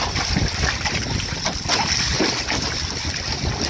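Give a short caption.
Wind buffeting the microphone over a steady rush of water along an aluminum canoe's hull as it sails through chop, with irregular splashes against the side.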